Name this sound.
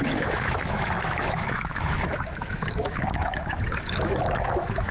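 river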